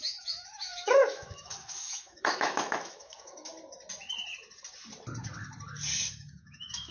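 Caged white-rumped shamas (murai batu) calling: scattered chirps and short whistled notes, one rising glide a second in, and a loud burst of sharp chattering notes about two and a half seconds in.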